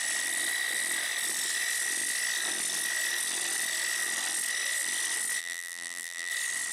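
Random orbital sander with a 180-grit disc running steadily against a motorcycle helmet's clear-coated shell, a constant high whine over hiss. It winds down and stops near the end.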